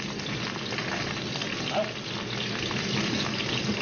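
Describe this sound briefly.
Salmon frying in a hot pan, a steady crackling sizzle throughout.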